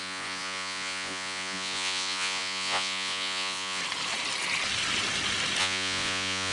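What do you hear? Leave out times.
Beef and vegetables sizzling in a hot griddle pan on a portable gas stove, a steady frying hiss with scattered sharp pops.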